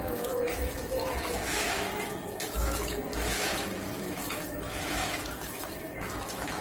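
Water running from a tap into a sink, splashing unevenly.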